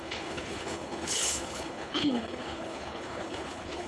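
A short hiss about a second in, then a brief vocal sound falling in pitch about two seconds in, over quiet room tone with light handling clicks.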